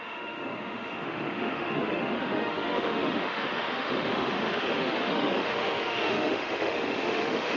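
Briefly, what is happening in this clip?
Emirates Airbus A380 jet airliner on approach, its four jet engines running loud and steady. A high whine rises and falls in pitch as the aircraft comes closer and passes.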